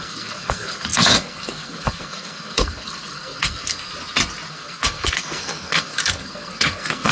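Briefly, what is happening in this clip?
Hand tool striking the top of a wooden log stump, hollowing it out into a mortar: a run of sharp, irregular knocks.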